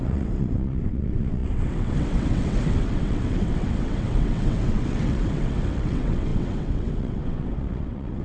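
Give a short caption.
Airflow of a tandem paraglider in flight rushing over the camera's microphone.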